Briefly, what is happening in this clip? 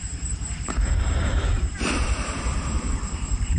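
Insects calling steadily in a thin, high, pulsing tone, over low rumbling noise.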